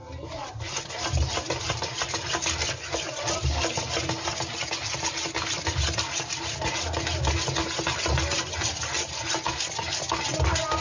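A spoon beating soft, wet pholourie batter round a stainless steel bowl: continuous fast slapping and scraping with rapid clicks of the spoon against the metal, starting about half a second in.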